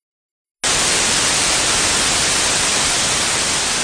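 Steady static hiss, like white noise, cutting in abruptly a little under a second in after dead silence.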